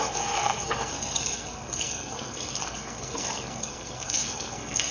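Kitchen faucet running as a plate is washed at the sink, with a few light knocks.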